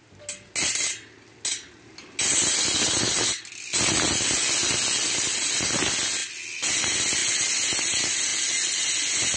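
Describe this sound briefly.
Budget bicycle rear hub freewheeling with a loud ratchet buzz as the wheel is spun by hand and coasts. A few short spins come first.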